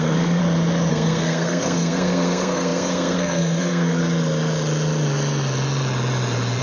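Turbocharged diesel engine of a limited super stock pulling tractor running hard under full load while dragging a weight-transfer sled, with a faint high whine above the engine note. The pitch sinks gradually over the last couple of seconds as the growing sled drag pulls the engine down.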